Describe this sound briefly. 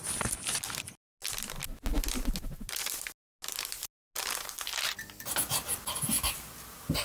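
Paper crinkling and tearing in a series of short sections broken by abrupt gaps of dead silence.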